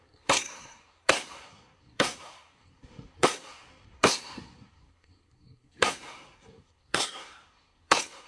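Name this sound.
gunshot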